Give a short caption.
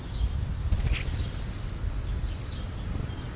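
Outdoor street ambience.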